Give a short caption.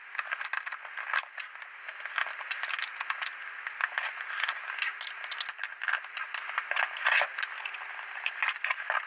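Screwdriver and small metal parts: an irregular string of clicks, scrapes and rattles as screws are undone from a metal housing, with a few louder knocks.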